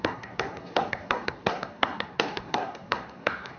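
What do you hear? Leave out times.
Massage therapist's hands patting and striking a bare back in quick percussive massage strokes, the closing tapotement.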